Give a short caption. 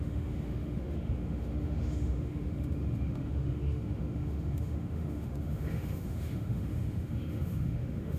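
Steady low engine-like rumble with a steady hum over it, even in level throughout.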